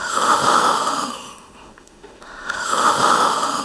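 A person snoring: two long snores, each swelling and fading over about a second and a half, the second about two and a half seconds after the first.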